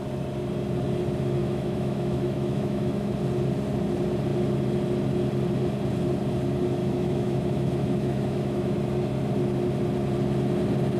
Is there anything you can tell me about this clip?
Standby hum of a vending machine